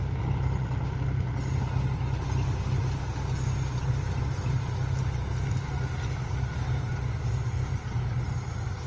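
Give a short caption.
Diesel farm engines running steadily: a John Deere tractor pulling a trailer, with a corn harvester at work joining in later.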